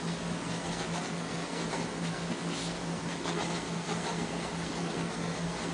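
Pilot Plumix fountain pen with a small italic nib writing on paper: faint, short scratching strokes of the nib as letters are formed, over a steady low hum.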